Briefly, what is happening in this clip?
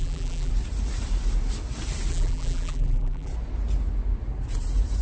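Plastic protective bags crinkling and rustling as two PC speakers are pulled out of them by hand.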